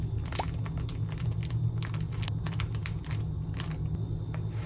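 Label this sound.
plastic packaging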